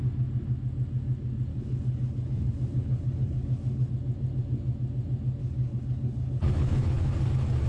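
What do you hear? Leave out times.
Mazda RX-7 FD rotary engine idling, with a steady low hum and rapid pulsing from the exhaust. Its tone shifts abruptly a few times.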